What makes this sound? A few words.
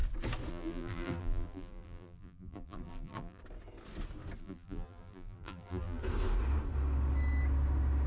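vehicle engine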